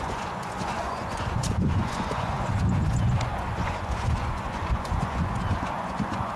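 Hoofbeats of a ridden horse cantering on grass: soft, irregular low thuds, loudest about one and a half and two and a half seconds in, over a steady hiss.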